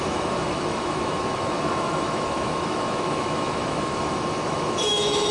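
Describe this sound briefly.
Tatra T3 tram running between stops, heard from inside the car: a steady rumble of wheels on rails.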